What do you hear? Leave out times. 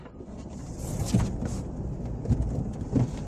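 Handling noise from raising a prop tiki hut's roof onto its poles: scattered knocks and clatter over a low rumble.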